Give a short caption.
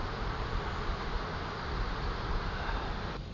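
Steady outdoor rushing noise with an uneven low rumble.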